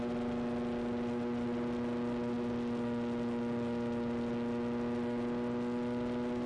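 Electric motor and propeller of a Multiplex FunCub RC plane running at steady throttle in flight: a steady, even-pitched hum with airflow rush, heard from the plane's onboard camera.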